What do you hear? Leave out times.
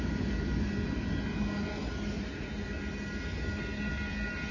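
Union Pacific manifest freight train's cars rolling past close by: a steady rumble of steel wheels on the rails, with a few thin, steady high tones riding over it.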